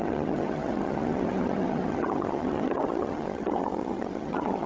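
Tennis ball struck by rackets and bouncing in a doubles rally: a serve hit about two seconds in, then several quick sharp pops from strokes and bounces about every 0.7 s, over a steady background hush of the arena.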